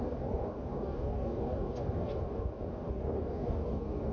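Steady low rumbling noise of wind buffeting the microphone, with a few faint light ticks.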